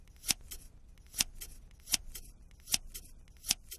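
A pair of scissors snipping through paper: five sharp cuts, about one every 0.8 s, with faint clicks and paper rustle between them.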